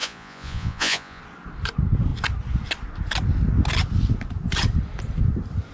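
A steel brick trowel scraping and clicking against a brick and the mortar as mortar is buttered onto the brick held in the hand. It makes a run of sharp, uneven clicks and scrapes, roughly two a second.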